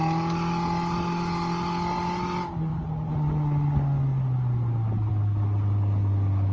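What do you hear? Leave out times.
Toyota Premio's engine through a custom-built exhaust being revved.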